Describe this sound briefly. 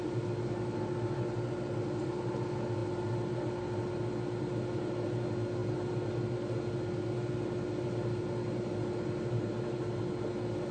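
Lathe running steadily with a constant hum while an abrasive pad is pressed against the spinning poured-resin blank to sand it.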